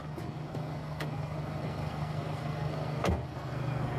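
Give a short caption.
Road traffic: a vehicle passes.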